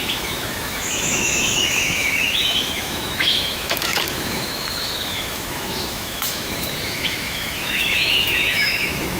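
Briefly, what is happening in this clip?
Small birds chirping and twittering faintly in scattered bursts, with a couple of sharp clicks.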